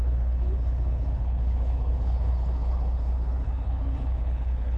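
The fishing boat's engine running, a loud, steady low drone heard inside the wheelhouse.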